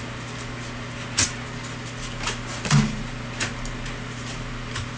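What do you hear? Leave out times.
Panini Elite basketball trading cards being thumbed through a stack one at a time, each card flicking off the pile with a light click.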